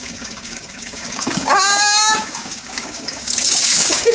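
A wet cat gives one long, wavering meow about two seconds in. Near the end, water poured from a plastic basin splashes down.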